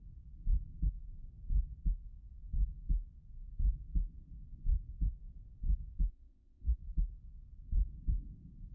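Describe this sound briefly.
A human heartbeat heard through a stethoscope chest piece held at Erb's point on the chest: steady, regular lub-dub pairs of low, dull thumps.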